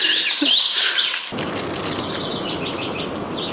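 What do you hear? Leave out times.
Small songbirds chirping and singing.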